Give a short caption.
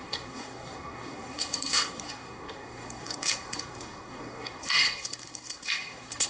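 Metal chopsticks and a spoon clicking and scraping on a ceramic plate while pulling apart a grilled mackerel, in scattered light taps.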